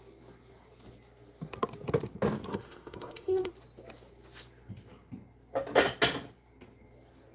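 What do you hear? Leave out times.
Kitchen items knocked and clattered as they are set down and moved on a countertop.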